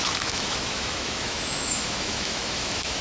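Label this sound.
bird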